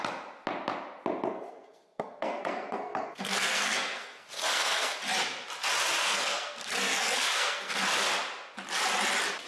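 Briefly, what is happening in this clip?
Floor-tiling work: a run of short scraping strokes and knocks as ceramic floor tiles are bedded into tile adhesive and tapped down with a rubber mallet. The strokes come in quick bunches with short pauses between them.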